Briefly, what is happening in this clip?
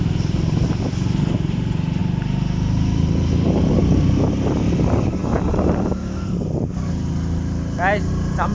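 A motor vehicle's engine running with a steady low rumble while riding along a road.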